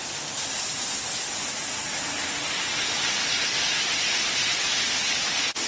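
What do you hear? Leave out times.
Steady, even noise of running factory conveyor and packaging-line machinery, with no distinct rhythm or tone.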